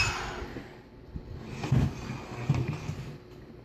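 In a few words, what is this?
quadcopter motors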